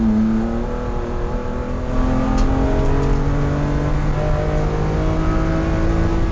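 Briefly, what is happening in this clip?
BMW M3 race car's engine heard on board at full racing effort.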